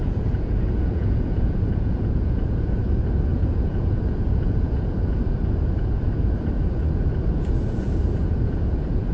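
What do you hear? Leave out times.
Road traffic driving through an intersection on snow-packed streets: a steady low rumble of cars and trucks passing.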